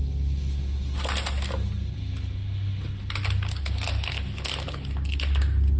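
Rubber-gloved hands rummaging through plastic packaging in a container: irregular crinkling and rustling, one short spell about a second in and a longer one from about three seconds in, over a steady low hum.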